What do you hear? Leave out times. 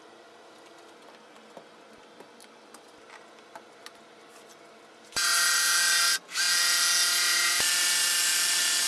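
Bosch cordless jigsaw cutting a curve in a wooden panel. It runs steadily in long stretches with brief stops.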